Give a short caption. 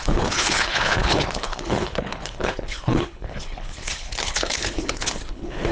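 Frozen matcha ice being bitten off a metal spoon and chewed, a rapid, continuous run of crackling crunches.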